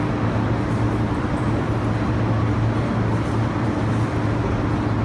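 Steady low machine hum with a constant low tone, unchanging throughout.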